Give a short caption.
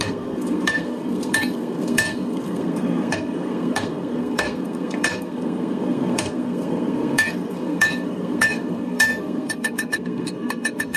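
Hand hammer striking a glowing, forge-hot Damascus steel billet on an anvil.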